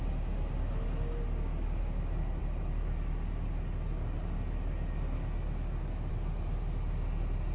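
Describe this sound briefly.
Heavy diesel engines of a Volvo EC950E crawler excavator and a 200-tonne Belaz haul truck running steadily.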